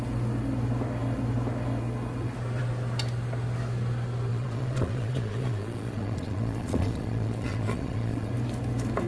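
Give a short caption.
A large kitchen knife slicing boiled pork on a wooden cutting board, with a few sharp knocks of the blade on the board, over a steady low machine hum.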